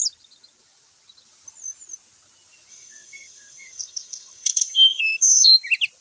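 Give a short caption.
Brown-chested jungle flycatcher singing.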